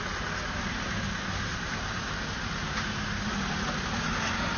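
Lifted Nissan Terrano 4x4's diesel engine running steadily at low revs as the truck creeps along at walking pace.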